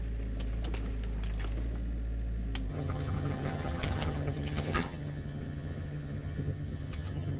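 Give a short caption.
New Holland mini excavator's diesel engine running steadily under load while its bucket digs through a beaver dam in the stream. Sharp knocks and cracks of sticks and branches break in now and then.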